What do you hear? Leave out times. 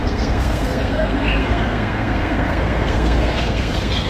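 Outdoor ambience of steady low rumble and hiss, with many short, high bird chirps scattered throughout.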